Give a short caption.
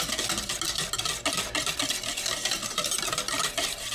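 Wire whisk beating a thin pudding mixture in a stainless steel bowl: fast, continuous scraping and clinking of the wires against the bowl.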